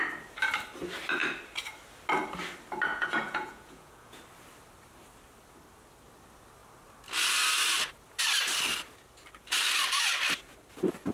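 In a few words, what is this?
power drill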